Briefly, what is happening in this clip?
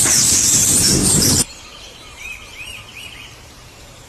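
Several wild birds chirping and calling with many short, sharp, quickly gliding notes.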